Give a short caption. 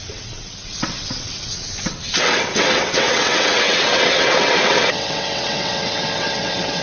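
Compressed air blown through a rusted steel mini bike gas tank to drive out rinse water.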